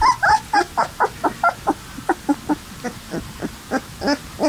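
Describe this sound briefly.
A litter of young puppies calling.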